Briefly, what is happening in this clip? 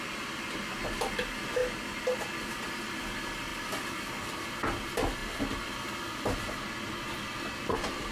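Mugs, dishes and cutlery clinking now and then over a steady hiss.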